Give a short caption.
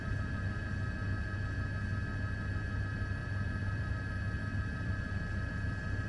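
Steady helicopter engine and rotor noise from the aircraft carrying the camera: a constant low drone with a high whine over it, unchanging throughout.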